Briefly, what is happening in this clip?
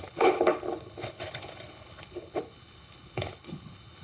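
Small rocks and crystals clacking against each other and a hard surface as they are handled and set down. There are a few sharp knocks.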